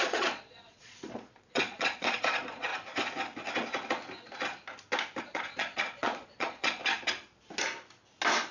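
A screwdriver clicking and scraping against the plastic back casing of an old Panasonic radio cassette recorder as the back cover is pried loose: a quick, uneven run of clicks and scrapes, with one louder knock near the end.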